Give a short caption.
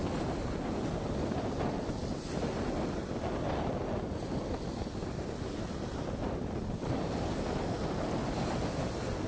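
Sea surf washing onto the beach, with wind buffeting the microphone in a steady low rumble.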